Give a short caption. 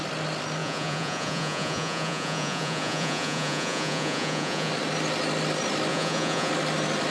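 Tractor diesel engine running steadily, slowly growing louder.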